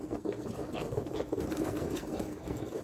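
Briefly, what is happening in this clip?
A flock of homing pigeons cooing together in a continuous low murmur.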